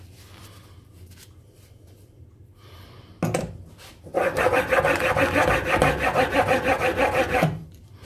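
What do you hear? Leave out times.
Chisel in a roller honing guide pushed back and forth on a fine diamond sharpening plate.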